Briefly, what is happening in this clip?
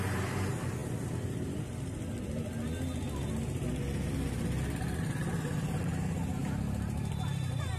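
Steady engine and road rumble from riding in a moving vehicle along a busy street.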